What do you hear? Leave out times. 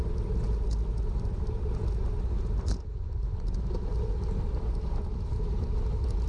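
Wind rushing over an action camera's microphone on a bicycle at racing speed: a loud, steady rumble, mixed with road and tyre noise and scattered faint ticks.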